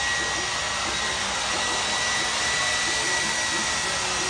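Handheld hair dryer running steadily, a constant rush of blown air with a thin, steady high whine from its motor.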